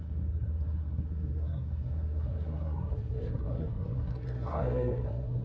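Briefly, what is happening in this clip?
Fishing boat's engine running steadily with a low hum, with scattered clicks and knocks of fishing tackle and deck handling over it.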